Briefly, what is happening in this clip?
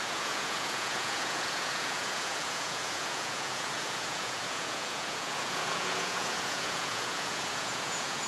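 Steady city traffic ambience from a multi-lane avenue: an even wash of passing cars and scooters with no distinct events.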